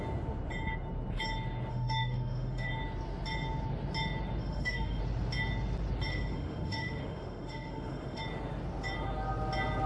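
Subway train running on rails: a steady rumble with a regular clack about every two-thirds of a second. Near the end a whine starts to rise in pitch.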